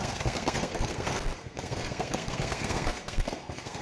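A string of firecrackers going off in a rapid, uneven crackle of sharp bangs, with crowd voices mixed in.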